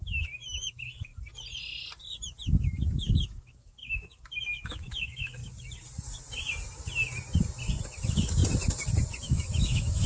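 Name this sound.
chick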